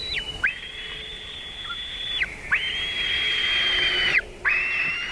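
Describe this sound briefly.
White-tailed eaglets begging for food while being fed, a run of high, drawn-out whining calls.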